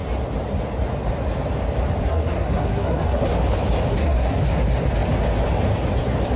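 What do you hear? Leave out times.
Freight train of autorack cars rolling past close by: a steady rumble of steel wheels on rail, with frequent clicking and clanking from the passing cars.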